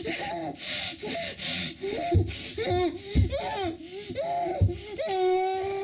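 A person's wordless, strained vocal sounds: breathy moans and cries that end in one long held cry near the end. Three low thuds land about two, three and four and a half seconds in.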